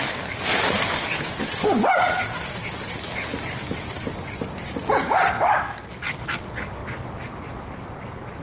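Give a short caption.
Nylon tent rain fly rustling and flapping as it is unfolded and spread over a dome tent, with a small terrier giving two short yips.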